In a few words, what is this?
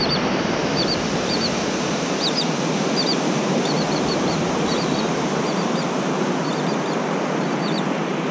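ocean surf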